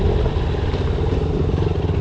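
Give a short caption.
Single-cylinder motorcycle engine running under way, its low drone strengthening and easing a couple of times with the throttle, over a steady hiss.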